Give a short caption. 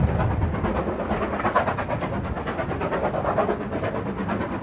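Steam-hauled passenger train pulling away: the locomotive working hard and its coaches rolling along the track, the sound fading as the train draws off into the distance.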